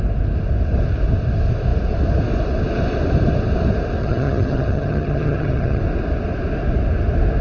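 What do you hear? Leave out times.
Wind blowing across the microphone, a steady low rumble that rises and falls.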